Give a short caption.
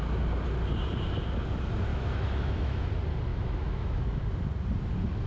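Steady, loud rumble of vehicle and road noise from travelling along a busy road in traffic, heaviest in the low end.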